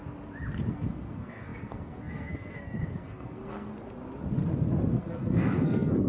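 Gotway electric unicycle tyres rolling over bumpy, wet grass: an uneven low rumbling patter that grows louder over the last second and a half or so.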